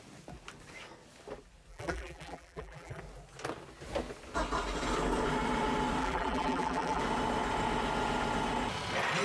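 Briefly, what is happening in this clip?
Knocks and clicks of climbing into a tractor cab.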